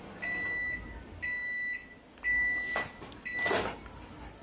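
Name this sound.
microwave oven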